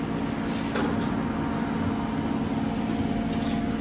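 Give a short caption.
Steady low mechanical hum of a running motor.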